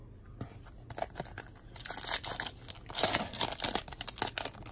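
Foil wrapper of a 2019 Upper Deck X-Files trading-card pack being torn open and crinkled by hand, in two spells of crackling starting about one and a half seconds in.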